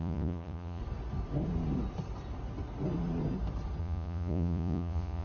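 Windscreen wipers squeaking across wet, snowy glass, one pitched squeal on each sweep about every second and a half, over the steady low rumble of the car's engine and tyres heard from inside the cabin.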